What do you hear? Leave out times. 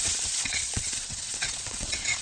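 Forest ground being cleared by hand: a crackling rustle of debris being swept and scraped aside, broken by irregular louder scrapes and knocks.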